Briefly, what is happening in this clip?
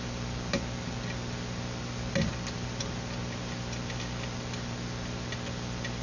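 Small metallic clicks of a lock pick lifting the pins inside a Medeco M3 mortise cylinder held under tension. A few soft clicks come at irregular moments.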